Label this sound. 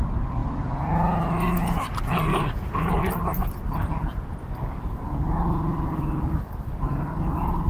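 dog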